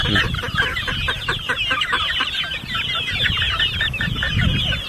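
A flock of month-old gamefowl chicks peeping and chirping, many short, high calls overlapping without a break.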